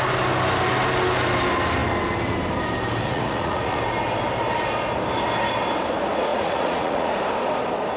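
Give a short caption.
British Rail Class 66 diesel locomotive's EMD two-stroke engine at full power, its note swelling as it approaches hauling a long intermodal freight.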